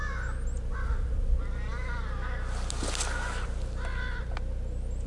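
Crows cawing, about five harsh calls spread over a few seconds, while they mob a hawk. A single sharp click about three seconds in.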